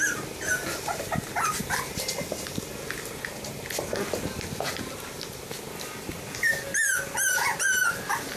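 Four-week-old mini labradoodle puppies squeaking and whimpering in short, high-pitched cries that fall in pitch. There are a few near the start and a quick run of them a little past the middle, with light clicks and a low rustle near the end.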